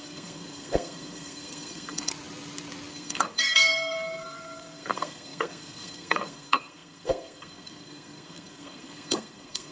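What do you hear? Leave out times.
Spring onions and chillies sizzling in hot oil in a nonstick frying pan, with scattered clicks and taps of ingredients going in and a wooden spatula stirring.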